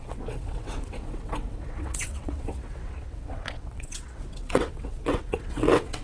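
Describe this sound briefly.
Close-up eating sounds of a person chewing mouthfuls of rice by hand: irregular wet mouth smacks and chewing clicks, with fingers now and then scraping rice across a metal plate.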